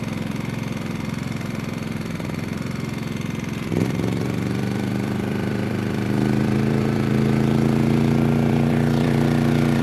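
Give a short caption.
MAXPEEDINGRODS MXR5500 inverter generator's engine running and stepping up in speed and loudness as space heaters are switched on one by one, adding electrical load.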